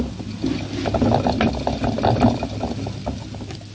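A pet hamster scurrying fast, its claws and the plastic it runs on making quick, irregular clicks and rattles.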